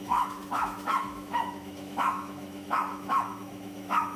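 A small puppy yapping in a run of short, sharp barks, about two a second.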